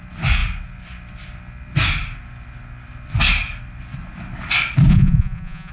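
A Taekwon-Do practitioner working through a pattern: a short whoosh with each technique, about every second and a half, most of them with a dull thud of the feet on the floor. The loudest, near the end, is a heavy stamp.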